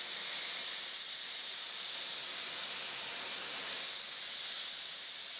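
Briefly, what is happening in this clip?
1909 steam locomotive letting off steam: a loud, continuous hiss.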